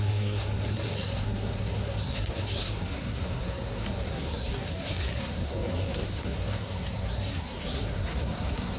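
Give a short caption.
Black cat purring faintly and low while it is stroked, the purr growing stronger and weaker in stretches.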